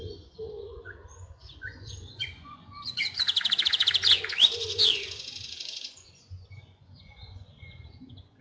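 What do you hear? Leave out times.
Several songbirds singing, with phrases of rapid trills and whistles overlapping one another.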